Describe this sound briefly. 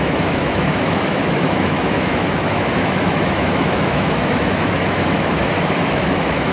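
Steady rush of water driving a small locally made crossflow hydro turbine.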